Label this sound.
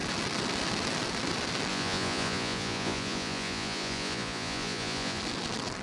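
firework fountain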